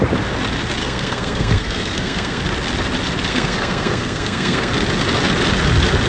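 Heavy rain driven by strong wind: a steady rushing hiss that swells slightly in the second half.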